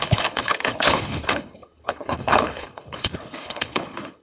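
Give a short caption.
Plastic packaging being handled.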